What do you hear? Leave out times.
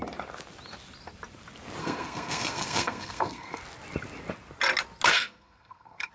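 A scattering of sharp wooden knocks and clacks as lumber blocks and tools are handled and set between floor joists.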